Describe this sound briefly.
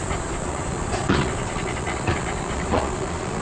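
Dog panting softly, with a string of irregular sharp clicks.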